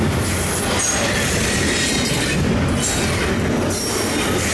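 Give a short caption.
Double-stack intermodal container train rolling past close by: a steady rumble and clatter of steel wheels on the rails, with brief high-pitched wheel squeals several times.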